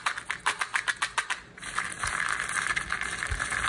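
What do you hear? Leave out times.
Candy-coated chocolates rattling against the walls of a small plastic cup as it is shaken, in fast runs of even clicks broken by stretches of continuous rattling.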